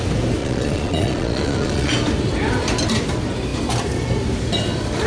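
Metal serving tongs clinking against stainless steel buffet pans as food is picked up, several sharp clinks over steady room noise.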